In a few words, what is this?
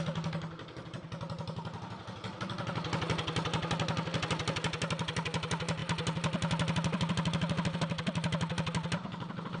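go-kart engine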